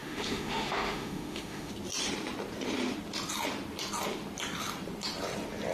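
A person chewing and biting food close to the microphone, with irregular sharp crunchy clicks; the loudest crunch comes about two seconds in.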